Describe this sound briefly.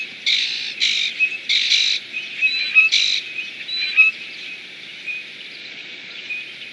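Birds calling.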